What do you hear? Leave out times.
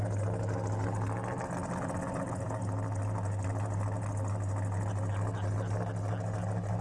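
A 1969 Dodge Charger Daytona's 426 Hemi V8 with dual four-barrel carburettors starting: a few clicks and clunks.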